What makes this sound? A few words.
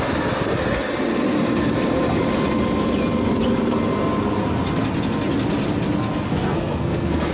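background noise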